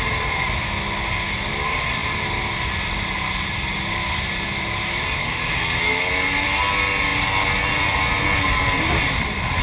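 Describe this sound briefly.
Jet ski engine running steadily at speed, with the rush of water spray and wind.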